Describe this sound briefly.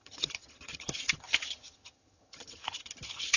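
Paper being folded and creased over an aluminium triangle ruler: rustling and crinkling with sharp scrapes as each flap is bent, pressed flat and the ruler edge run along the fold.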